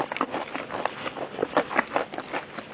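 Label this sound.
chewing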